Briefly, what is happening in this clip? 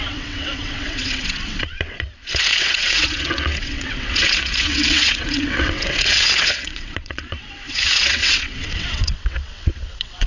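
Boat running hard through rough chop: wind and sloshing, splashing water over a steady low rumble.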